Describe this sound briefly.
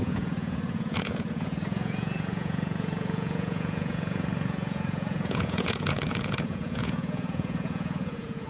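A vehicle ridden along a road.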